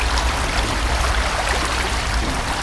Strzelecka, Gorzów Wielkopolski, Polska - Park of roses.
Kłodawka river in the so-called park of roses.